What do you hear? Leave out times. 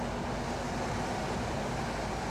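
Steady engine and road noise of a long-haul truck driving, heard inside its cab.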